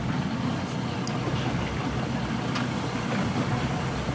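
Boat engine idling, a steady hum, with a couple of faint ticks over it.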